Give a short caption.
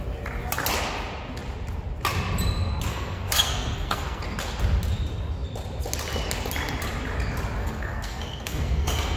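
Badminton rally: a series of sharp hits as rackets strike the shuttlecock, with brief high shoe squeaks and footfalls on the wooden court floor, echoing in the large sports hall.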